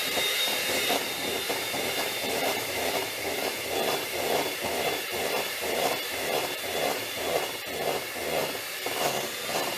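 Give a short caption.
Electric hand mixer running at high speed with its beaters in cake batter in a metal bowl.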